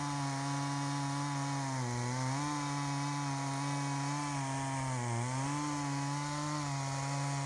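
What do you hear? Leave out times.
Two-stroke chainsaw on a portable chainsaw mill ripping a log lengthwise.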